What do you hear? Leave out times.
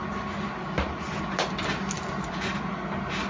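Scattered sharp metallic clicks and taps as a hand tool works at a weld-built-up broken exhaust manifold stud on an aluminium cylinder head. Under them runs a steady low hum.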